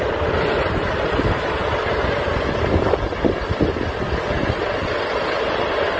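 Diesel engine of a Volvo FH truck running as it drives slowly past with a curtainsider trailer, with wind buffeting the microphone.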